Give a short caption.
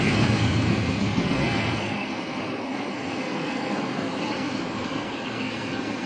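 Canadian National diesel freight train passing close by.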